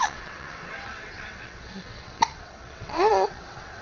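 Infant hiccuping: a quick pair of short sharp hiccups right at the start and a single sharp one about two seconds in. A short, wavering voice follows a little later.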